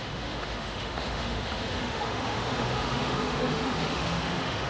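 Outdoor street ambience: a steady hum of traffic with birds chirping.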